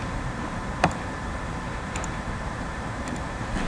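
Computer mouse clicking: two sharp clicks about a second apart near the start, then a couple of fainter clicks, over a steady low room hiss.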